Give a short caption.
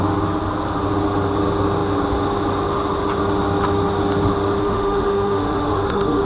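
Commuter train running: a steady rumble with a constant whine over it and a few faint clicks.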